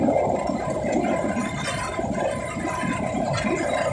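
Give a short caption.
Motorcycle tricycle on the move: its small engine running under a steady, rough rush of wind and road noise on the phone's microphone.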